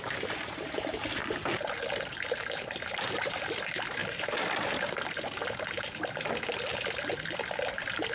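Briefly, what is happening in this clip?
Machete chopping into a green bamboo pole.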